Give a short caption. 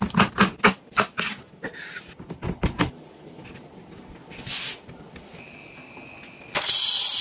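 Kitchen prep sounds in sequence.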